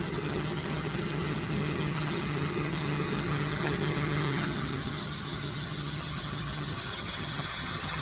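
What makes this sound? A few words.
motor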